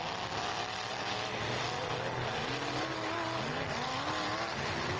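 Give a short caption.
Several V8 demolition derby cars' engines running and revving at once, their pitches rising and falling over one another continuously.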